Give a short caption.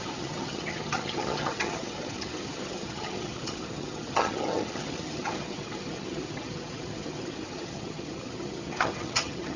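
Pakodas (cabbage-batter fritters) sizzling steadily in hot oil in a non-stick wok, as a metal spoon lifts the fried pieces out. The spoon hits the pan in a few sharp clinks.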